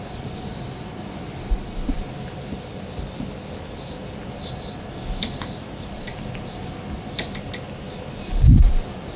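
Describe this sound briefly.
Handheld whiteboard eraser wiping a whiteboard in quick repeated back-and-forth strokes, a soft, hissy rubbing.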